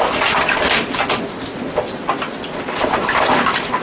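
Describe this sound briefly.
A cat pawing and splashing at water and dishes in a sink: quick, rapid splashing strokes in two long bouts, with a quieter spell between them.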